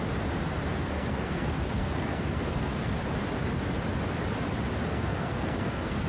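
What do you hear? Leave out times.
Wide, tiered waterfall pouring into its plunge pool.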